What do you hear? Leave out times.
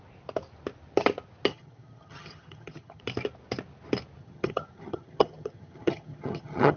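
Irregular clicks, taps and knocks of hands and utensils working at a glass bowl of foamy mixture, some two dozen in all.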